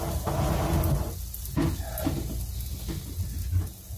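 Cornbread batter faintly sizzling on a hot waffle iron while hot dogs on sticks are pressed into it, with one sharp tap about one and a half seconds in.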